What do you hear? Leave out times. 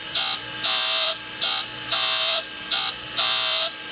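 Cutter grinder's wheel running and grinding a high-speed steel tool bit under coolant.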